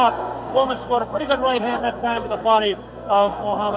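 A man speaking continuously: broadcast boxing commentary, over a steady low hum.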